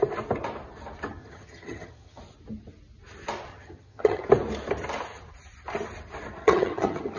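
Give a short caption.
Hard plastic engine shroud being handled and worked into place over a lawn-tractor V-twin engine: irregular knocks, clunks and scrapes, with a few sharper knocks.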